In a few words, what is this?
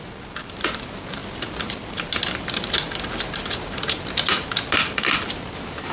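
screwdriver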